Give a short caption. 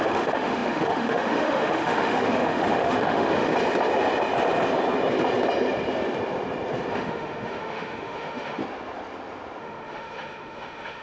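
Diesel locomotive hauling passenger coaches passes at speed. The engine sound builds to its loudest as the locomotive goes by.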